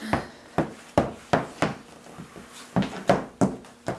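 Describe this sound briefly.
A toddler clomping in oversized adult boots and pushing a toy mop across a vinyl kitchen floor.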